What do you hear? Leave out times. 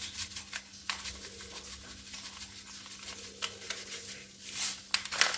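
Plastic sachet of powdered broth crinkling with faint light ticks as the powder is shaken out over a wok.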